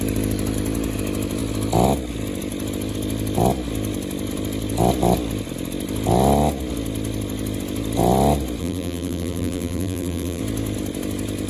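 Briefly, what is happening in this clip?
Echo Power Edge 280 edger's small two-stroke engine running steadily.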